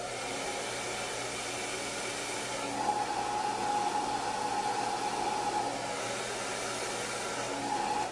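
Handheld hair dryer switched on and blowing steadily at hair wound on a round brush, drying the roots; a steady tone joins the rush of air about two and a half seconds in. It is switched off near the end and the sound dies away.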